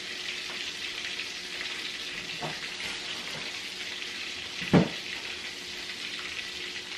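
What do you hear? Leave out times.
Panko-breaded cod fillets frying in hot oil in a cast-iron skillet, a steady sizzle.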